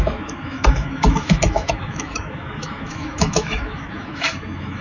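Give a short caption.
Typing on a computer keyboard: irregular keystrokes in small runs.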